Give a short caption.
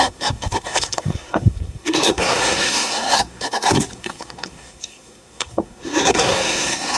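Large klyukarza, a hooked bowl-carving knife, cutting through the wood of a bowl's hollow in long scraping strokes that peel off curled shavings.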